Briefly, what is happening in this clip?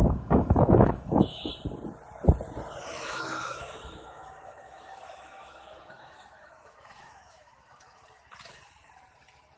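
Wind buffeting the microphone and road noise as an electric bicycle is ridden along a road.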